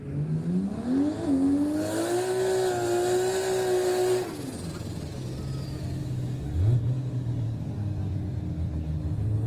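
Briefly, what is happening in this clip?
Turbocharged Nissan RB30 single-cam inline-six in a drag car, revving and climbing in pitch in steps.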